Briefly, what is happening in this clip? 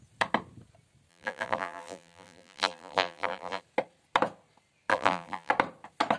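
Wooden mallet striking a carving chisel as it cuts into a wooden panel.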